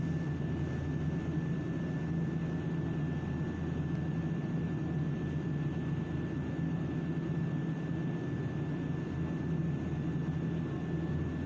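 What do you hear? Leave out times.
Steady low hum inside a stationary Nankai Koya Line electric train car.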